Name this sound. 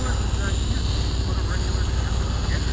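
quadcopter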